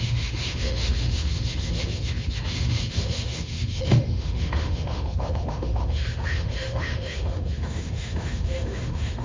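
A hand rubbing an adhesive vinyl stencil, covered by its transfer tape, down onto a painted wooden board to make it stick: a faint, continuous scratchy rubbing. There is one light tap about four seconds in.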